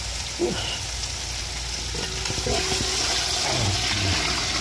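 Curry paste sizzling in hot oil in a metal pot, then seasoned duck pieces being stirred and turned in it, with spoon knocks and scrapes against the pot. The sizzle gets louder about halfway through.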